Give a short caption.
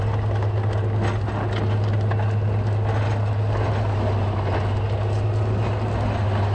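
Komatsu GD655 motor grader's diesel engine running steadily under load while grading a gravel road.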